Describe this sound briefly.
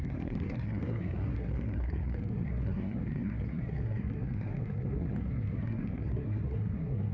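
Motorcycle engine running on the move, with wind rushing over the microphone.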